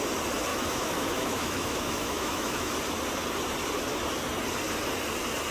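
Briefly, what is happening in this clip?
Waterfall on the Maligne River plunging into a narrow rock gorge.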